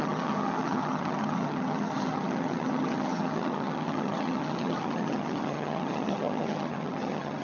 Französische Straße, Berlin, Deutschland - Start of the temporary car-free section
sitting in the first Parklet of the Project "autofreie Friedrichstraße", in front of Lafayette, sound of cars at the corner and people walking by; some bicycles passing by
13 November